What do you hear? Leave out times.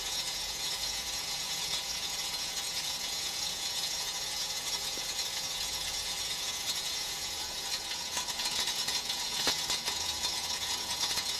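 On-car brake disc lathe running, spinning the brake disc on its hub while it resurfaces it: a steady, even hiss of metal cutting over the machine's hum.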